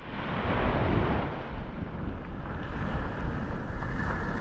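Surf washing onto the beach, with wind buffeting the microphone; the wash swells up about a second in, then settles to a steady hiss.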